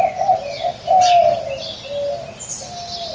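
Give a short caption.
Several birds singing and calling at once.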